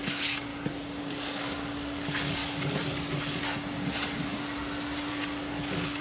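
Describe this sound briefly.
Vacuum cleaner running steadily, a constant motor hum under the rush of air through its hose, as the nozzle sucks up scraped tile-mortar dust and chips from the subfloor. A few faint clicks of grit are heard going up the hose.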